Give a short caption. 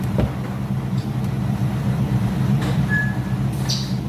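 Steady low machine hum, with a few scattered light clicks and clinks on top.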